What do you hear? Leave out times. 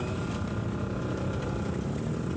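Several motorcycle engines running together in a queue, with bikes pulling away one after another and their engine notes rising and falling as they accelerate past.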